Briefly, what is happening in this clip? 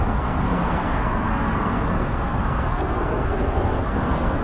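City street traffic heard from a moving bicycle.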